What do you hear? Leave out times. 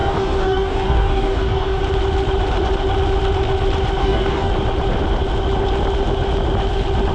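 Ariel Rider Grizzly e-bike's hub motors whining under full power at around 30 mph.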